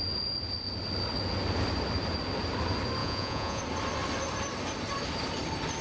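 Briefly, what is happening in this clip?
A long freight train of tank wagons behind an electric locomotive rolling past, building steadily louder with a low rumble of wheels on rail.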